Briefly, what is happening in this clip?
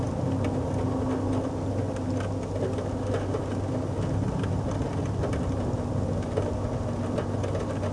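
Steady rain, with scattered faint ticks of drops hitting the window glass over a constant low hum.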